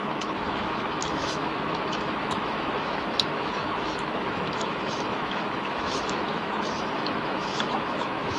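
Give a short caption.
A person chewing and eating rice and curry by hand, close to a clip-on microphone: scattered small clicks and mouth sounds at irregular moments over a steady background hiss.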